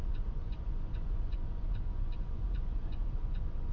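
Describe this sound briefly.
Semi-truck diesel engine idling, a steady low rumble heard from inside the cab.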